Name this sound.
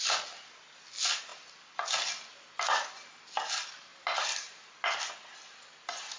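knife chopping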